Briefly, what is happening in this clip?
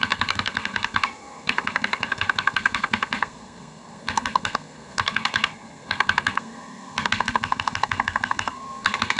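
Typing in quick runs on a Royal Kludge RK84 mechanical keyboard fitted with lubed Akko Radiant Red linear switches: rapid, subtle, clacky keystrokes, broken by a few short pauses.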